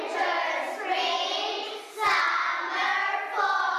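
A group of young children voicing English words together in unison, in phrases about two seconds long with a short breath between them.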